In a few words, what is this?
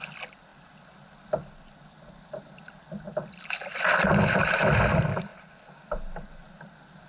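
fish splashing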